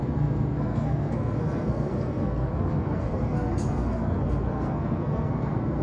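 Train running noise heard from inside the carriage as it pulls alongside a station platform: a steady rumble with a low hum.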